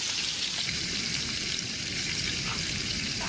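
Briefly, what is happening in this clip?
Fish fillets sizzling in a frying pan on a portable gas camp stove: a steady, dense hiss.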